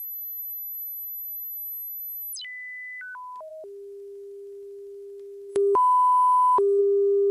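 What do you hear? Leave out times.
Test tones from a Pioneer CT-939 cassette deck's output, as used for speed, level and wow/flutter measurement. A very high steady tone steps down in pitch through several short tones to a low one.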